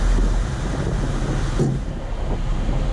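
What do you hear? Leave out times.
Wind buffeting a hood-mounted microphone with a heavy, uneven rumble, over the wash of surf breaking on the beach.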